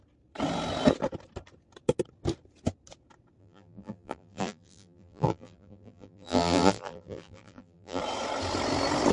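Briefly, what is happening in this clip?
Cordless drill with a paddle bit boring holes through the side of a thin plastic storage bin, running in short bursts.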